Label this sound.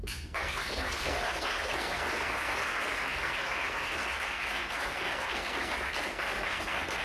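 audience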